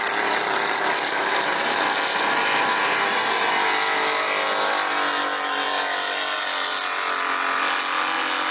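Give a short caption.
Racing speedboat engines running hard at high revs. The engine notes hold and slide in pitch as the boats pass.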